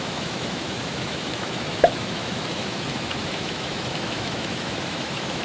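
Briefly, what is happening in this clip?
A small waterfall pouring and splashing over rocks, a steady rush of falling water.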